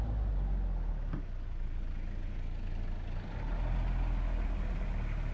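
Vehicle engine running with a steady low rumble while driving on the road, dipping briefly a little under three and a half seconds in, with a light knock about a second in.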